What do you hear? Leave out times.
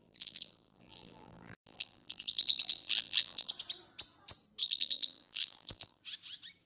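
Konin, a small songbird kept by Indonesian bird-keepers, singing in loud bursts of rapid, high-pitched chirps and trills.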